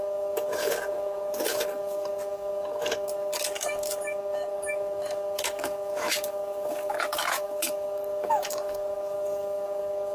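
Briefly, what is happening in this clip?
Small hard makeup items, plastic palettes, compacts and lipstick tubes, being picked up, set down and slotted into an acrylic organiser on a vanity table: scattered clicks and knocks.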